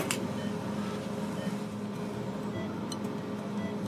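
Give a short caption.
Light clicks and clinks of metal dental instruments over a steady low hum.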